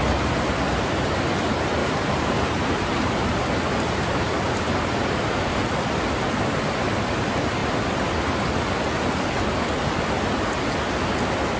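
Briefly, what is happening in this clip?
Steady rain falling on dense leafy vegetation: an even, unbroken hiss of drops that holds at one level throughout.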